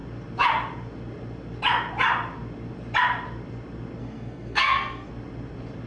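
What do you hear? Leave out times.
Boston Terrier puppy barking.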